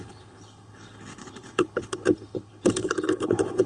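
Small metal pick clicking and scraping against the plastic lens of a glove box courtesy light as it is pried at to pop it from its housing, which holds it tight. After a quiet second or so come a few sharp clicks, the loudest near three seconds, then scratchy scraping.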